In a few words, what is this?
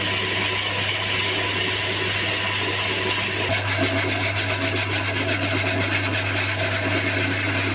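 wood lathe drilling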